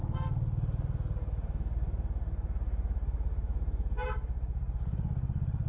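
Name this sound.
motorcycle engine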